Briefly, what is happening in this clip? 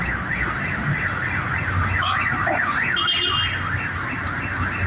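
A car alarm siren wailing, its pitch sweeping rapidly up and down over and over.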